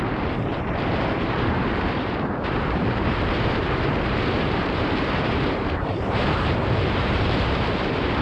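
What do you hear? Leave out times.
Wind rushing over the microphone of a camera on a mountain bike being ridden along a dirt trail: a loud, steady rush with no letup.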